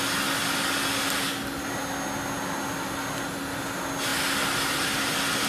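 Kitamura Mycenter 4 vertical machining center's Z axis traversing at rapid, heard as two runs of rushing, airy noise: one at the start and one from about four seconds in. A steady hum sits underneath. The hiss is put down to the spindle head's air counterbalance.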